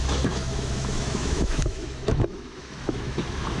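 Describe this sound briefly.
Pro scooter wheels rolling over stone paving slabs: a steady rumble broken by many short clicks as the wheels cross the joints.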